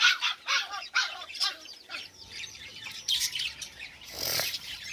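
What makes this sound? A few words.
budgerigar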